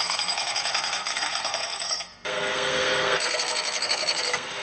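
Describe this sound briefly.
Skid-steer-mounted hydraulic post drivers hammering wooden fence posts: rapid metallic pounding that starts and stops abruptly several times, with the skid steer's engine running underneath.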